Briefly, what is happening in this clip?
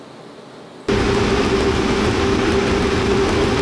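Machinery running steadily.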